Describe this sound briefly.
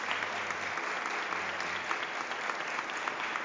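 An audience applauding, many hands clapping at a steady level.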